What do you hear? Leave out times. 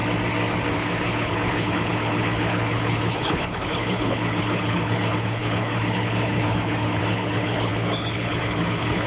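Black+Decker countertop blender running loudly at a steady speed, its motor and blades pureeing raw greens into a thick smoothie.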